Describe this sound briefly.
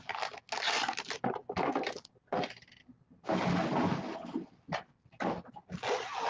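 Foil-wrapped trading card pack and its cardboard box being torn open by hand.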